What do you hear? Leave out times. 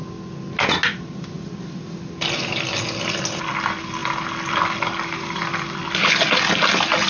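Water pours and sloshes into a plastic tub of dish soap.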